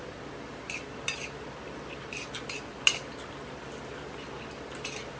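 Metal cutlery clinking and scraping against a ceramic plate as noodles are picked up. There are a few sharp clinks, the loudest about three seconds in, over a steady low hum.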